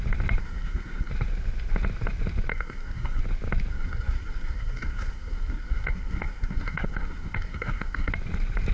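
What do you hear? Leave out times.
Mountain bike rolling down a loose gravel trail: a steady low rumble of tyres on stones, with frequent sharp clicks and rattles from gravel and the bike's parts.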